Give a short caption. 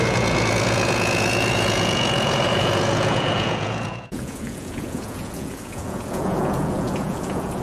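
A John Deere farm stock pulling tractor's diesel engine at full power hauling a weight-transfer sled, with a high whistle that climbs in pitch.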